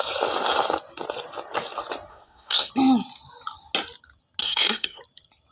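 A person slurping a mouthful of hot instant noodles in a long hiss, then chewing with wet mouth clicks. Near the end comes a short puff of breath, blowing on the next forkful to cool it.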